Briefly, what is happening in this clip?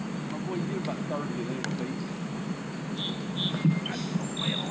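A few low knocks and thumps against a kayak while a smallmouth bass is landed and handled at the side of the boat.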